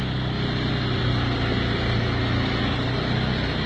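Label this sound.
ATV engine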